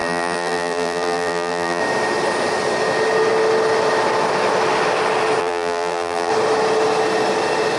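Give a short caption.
Airbus A320neo jet engines whining steadily as the airliner taxis.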